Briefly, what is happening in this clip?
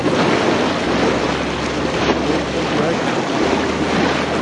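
Wind buffeting the microphone over the wash of waves on the water: an even rushing noise.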